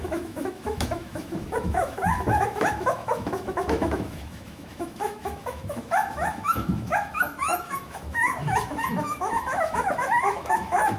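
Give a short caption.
A litter of two-week-old Bernese Mountain Dog puppies whimpering and squeaking: many short, high calls overlap in bouts, with brief lulls between them.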